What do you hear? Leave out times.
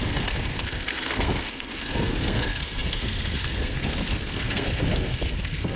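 Wind buffeting the microphone over the rumble and rattle of bicycle tyres running fast down a rough trail.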